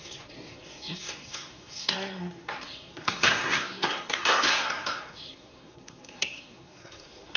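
Steel hand wrench clinking, scraping and clicking against bolts on a Honda CG 150 motorcycle engine as fasteners are loosened, with a run of sharp ringing metallic clicks near the end.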